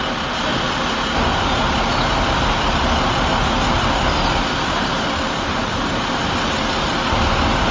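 Mobile crane's engine running steadily while it holds a load, a constant low drone with no changes in pitch.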